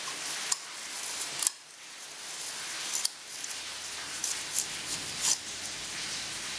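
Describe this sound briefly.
Steel wool being crumpled and pushed into an aluminium soda-can piston: a steady scratchy rustle with a few sharper crackles.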